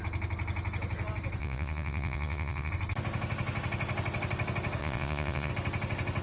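An engine idling steadily with a fast, even beat. Its tone shifts slightly about three seconds in.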